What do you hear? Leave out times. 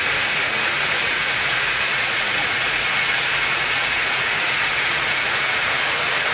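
A steady, unchanging hiss with a brighter band in the upper middle and no separate events.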